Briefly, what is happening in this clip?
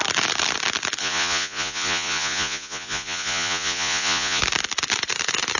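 Ground fountain firework spraying sparks: a steady hiss thick with rapid crackling pops.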